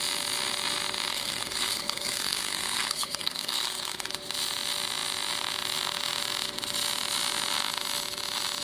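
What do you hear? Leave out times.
MAG welding arc on a steel pipe.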